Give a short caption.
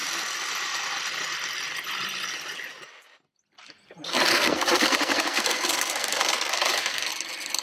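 Cordless power tools cutting a plastic starboard (HDPE) plate: several short bursts.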